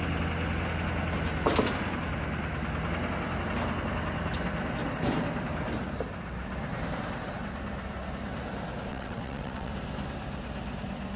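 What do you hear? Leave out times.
Duramax 6.6-litre V8 turbodiesel pickup engine running and pulling under load in two spells as the truck drives up steel trailer ramps, with a few sharp knocks along the way.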